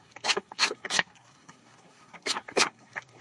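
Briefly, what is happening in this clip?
Hand tool chopping into a teak board.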